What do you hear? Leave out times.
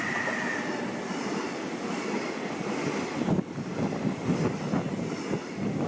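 A JR Freight EF210 electric locomotive and its train of Koki 100-series container flat wagons passing through a station.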